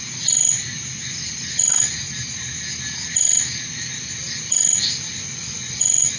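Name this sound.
night animal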